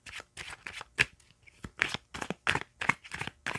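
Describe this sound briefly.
A tarot deck being shuffled by hand.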